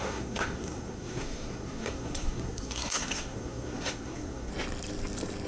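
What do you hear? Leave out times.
Close-up mouth sounds of a person eating rice and chicken by hand: chewing with a scattering of short crunchy clicks.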